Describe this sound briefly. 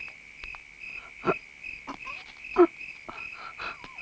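Crickets chirping in a steady, evenly pulsing trill. Several short thuds and scuffs break in.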